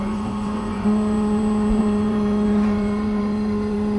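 Desktop CNC mill (Othermill) spindle running while cutting, a steady whine holding one pitch, with a second, higher tone joining about a second in.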